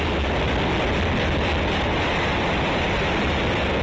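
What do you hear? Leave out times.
Freight cars of a passing CSX train rolling by close up: a loud, steady rumble of steel wheels on the rails.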